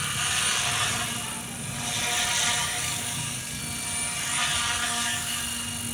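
KDS 700-size electric RC helicopter hovering: a steady whine of several high tones from the motor and drive, under the rotor's swishing, which swells and fades every two seconds or so.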